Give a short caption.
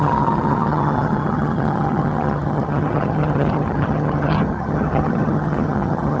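Electric scooter pulling away from a stop.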